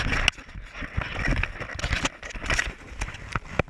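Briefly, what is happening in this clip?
Handling noise of an action camera being gripped and moved about right at its microphone, with a rough rumble and many knocks and scrapes.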